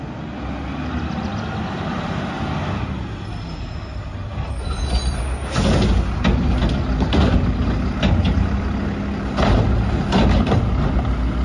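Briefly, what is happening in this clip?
Mack LR garbage truck with a McNeilus Contender front-loading body and Curotto Can running.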